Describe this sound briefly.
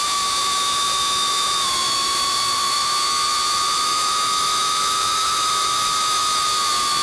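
FPV quadcopter's electric motors and propellers whining at a steady high throttle, recorded by the drone's onboard camera: several close high-pitched tones over a rushing hiss of prop wash and wind.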